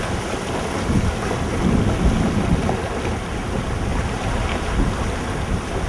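Steady wind noise buffeting the microphone over open water, mostly a low rumble.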